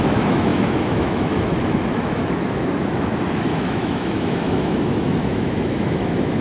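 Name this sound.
ocean waves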